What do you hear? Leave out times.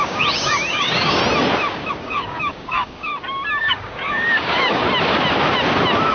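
A flock of birds calling, many short honking calls overlapping throughout.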